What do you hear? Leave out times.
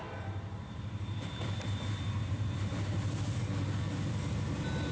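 Diesel freight locomotive's air horn sounding four blasts.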